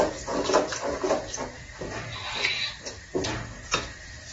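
Wooden spatula stirring and scraping beef keema as it fries in a pot. A quick run of scrapes comes first, then a few slower single strokes.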